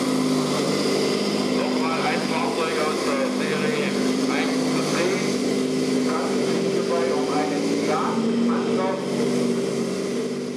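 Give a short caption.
1:8 scale radio-controlled Leopard 2A4 model tank driving over rough ground: a steady, low droning running sound that shifts slightly in pitch.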